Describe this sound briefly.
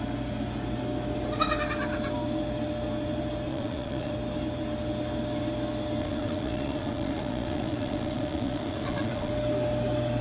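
Baby goat bleating repeatedly in short, quavering calls, with a steady hum underneath.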